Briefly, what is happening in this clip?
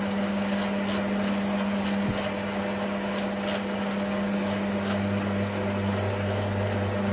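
Chester DB10 lathe running with its spindle turning a brass workpiece while a small tap is fed in from the tailstock chuck: a steady motor hum.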